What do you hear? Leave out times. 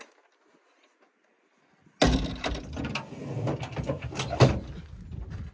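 Clunks, clicks and rattles of a JCB backhoe loader's cab door and fittings.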